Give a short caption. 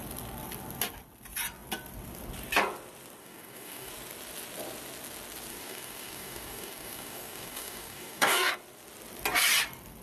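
Rice sizzling on a Blackstone flat-top griddle.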